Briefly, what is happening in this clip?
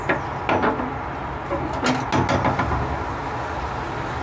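Cat rapping a black metal door knocker on a front door, lifting it with its mouth and letting it fall.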